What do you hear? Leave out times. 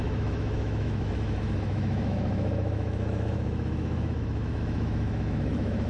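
Harley-Davidson Milwaukee-Eight V-twin motorcycle engine running under way, loud and fairly steady with small rises and falls in engine speed, over a constant haze of wind and road noise.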